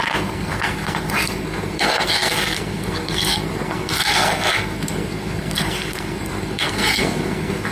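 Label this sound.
knife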